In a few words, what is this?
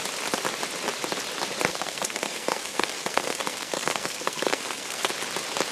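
rain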